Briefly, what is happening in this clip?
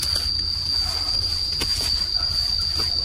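Steady high-pitched drone of forest insects, one unbroken tone, with scattered light clicks and rustles of movement through the undergrowth.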